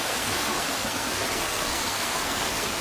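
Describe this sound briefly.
Fast-flowing stream running over rocks in shallow rapids, making a steady, even rush of water.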